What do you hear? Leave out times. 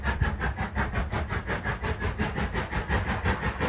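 Steam locomotive hauling a train of coaches on the approach, its exhaust beats coming in a rapid, even rhythm that grows steadily louder as it draws nearer.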